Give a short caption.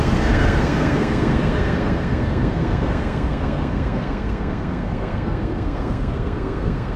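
City street traffic.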